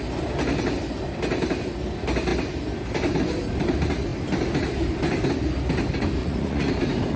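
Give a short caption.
Mixed freight train of tank cars and covered hoppers rolling past at speed: a steady, loud rumble of steel wheels on rail, with repeated clickety-clack as the wheels cross rail joints.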